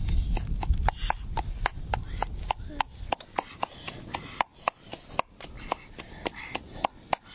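Sharp, irregular crackles and pops, several a second, from sausages cooking on a hot stone slab over an open wood fire. A low rumble underlies the first few seconds.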